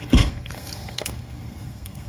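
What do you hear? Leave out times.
Small clicks, taps and scrapes of tools and iPhone parts being handled during a housing transfer, with a few short scratchy passages.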